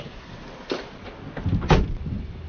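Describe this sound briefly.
Gear being packed up on a pickup tailgate.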